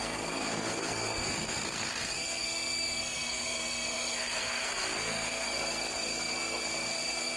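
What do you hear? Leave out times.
Electric radio-controlled helicopter (a stretched Align T-Rex 600 on 12S batteries) heard from a camera mounted beneath it.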